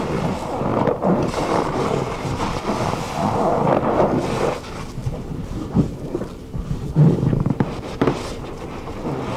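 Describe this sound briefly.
A foam-soaked car-wash sponge squeezed and kneaded by gloved hands in a basin of sudsy detergent water: repeated wet squelching and sloshing of thick lather, swelling and easing with each squeeze.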